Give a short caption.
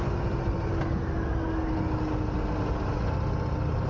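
Harley-Davidson Sport Glide's 107-cubic-inch Milwaukee-Eight V-twin running steadily as the motorcycle rides along at an even speed.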